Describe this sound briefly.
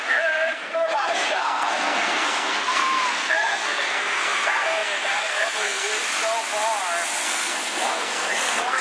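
A pack of hobby stock race cars running on a dirt oval, their engines revving and easing as they go through the turns and down the straights, the pitch wavering up and down.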